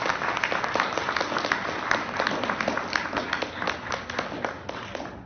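Audience applauding, with one pair of hands clapping close by; the applause thins out and fades about a second before the end.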